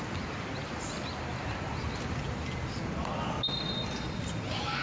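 Stadium crowd murmuring with scattered calls. About three and a half seconds in comes a short, loud referee's whistle blast, the signal for the penalty kick to be taken.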